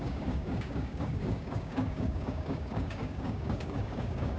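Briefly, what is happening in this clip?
Small flywheel-driven jaw crusher running and crushing rock: a steady low rumble packed with a dense clatter and frequent sharp knocks of stone breaking in the jaws.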